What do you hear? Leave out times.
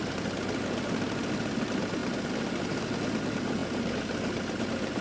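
Fiat 665C Montagna crawler tractor's three-cylinder 3.5-litre diesel engine running steadily while the tractor drives along, heard up close from the driver's seat, with a steady high-pitched whine over the engine note.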